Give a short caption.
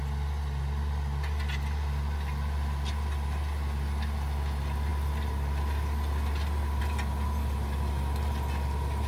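Tractor engine running steadily under load as it pulls an Amazone Cirrus disc seed drill through dry stubble, growing louder as it approaches.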